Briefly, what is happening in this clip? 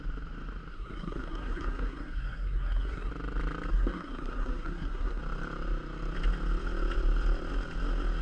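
Yamaha WR enduro motorcycle's single-cylinder four-stroke engine running under the rider, its pitch rising and falling as the throttle opens and closes on a rough dirt track.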